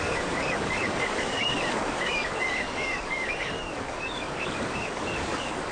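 Many birds calling in quick, short chirps over a steady wash of sea and surf; the chirping dies away shortly before the end as the whole sound slowly fades.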